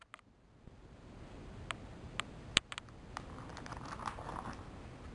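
Plastic binder sleeve pages being handled: a few sharp clicks, the loudest about two and a half seconds in, then a stretch of soft crinkling.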